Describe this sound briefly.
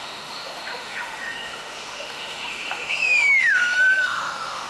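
Outdoor animal calls.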